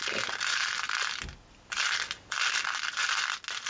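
Pearl beads clicking and rattling against each other and the sides of a clear plastic box as fingers rummage through them, with a short pause about halfway through.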